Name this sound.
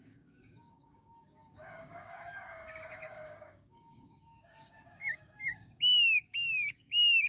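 songbird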